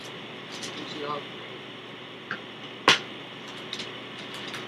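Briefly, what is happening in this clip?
Plastic mailer package rustling and crinkling as it is handled and opened.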